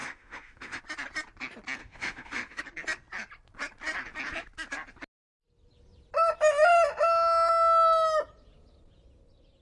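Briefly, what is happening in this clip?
Farmyard animal calls one after another.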